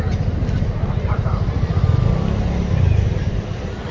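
Wind buffeting the microphone of a handheld camera: a steady low rumble that rises and falls throughout.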